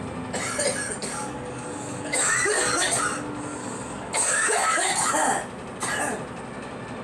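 A girl coughing in bouts: a short weaker bout about half a second in, two louder, longer bouts around two and a half and four and a half seconds in, and one brief cough near the end.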